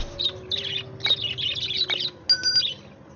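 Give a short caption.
Budgerigars chattering and chirping in a busy flock.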